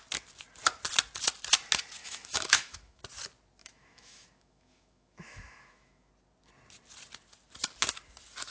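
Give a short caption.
A deck of oracle cards being shuffled and handled.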